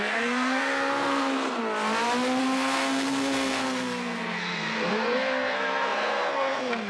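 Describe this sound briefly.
BMW E30 M3 rally car's S14 four-cylinder engine revving hard, its pitch climbing and falling again and again as the driver accelerates, lifts and changes gear through corners, heard from the roadside as the car passes.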